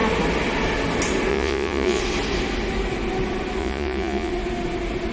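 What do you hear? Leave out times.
Athens Metro Line 2 train heard from inside the carriage: rumbling running noise with a motor whine that falls slowly in pitch while the overall noise gradually eases, as the train slows down.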